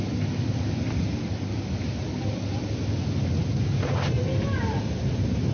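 Steady low outdoor rumble, with one sharp click about three and a half seconds in, followed by a brief faint high chirp.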